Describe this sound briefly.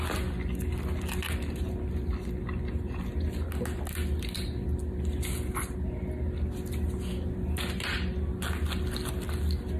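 Boiled crawfish being peeled and eaten close to the microphone: shells cracking and tearing under gloved fingers, with sucking and chewing, in scattered short crackles and a few louder bursts. A steady low hum runs underneath.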